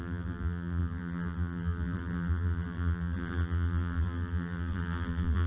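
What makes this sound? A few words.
fire engine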